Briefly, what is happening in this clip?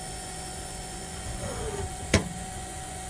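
1999 Super Kia Turn SKT-21V CNC lathe running through its cycle: a steady hum with a constant whine.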